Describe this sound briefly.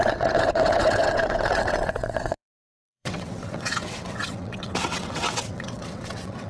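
Soda being slurped through a plastic straw from a cup of ice.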